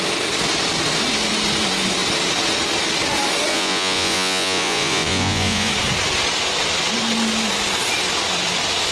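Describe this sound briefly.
CNC lathe face-grooving a spinning metal disc under flood coolant: a steady spray hiss over the running machine, with metal chips breaking off.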